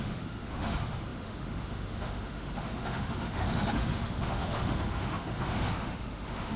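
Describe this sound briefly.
Inside a moving city bus: the engine runs with a steady low hum as it drives along.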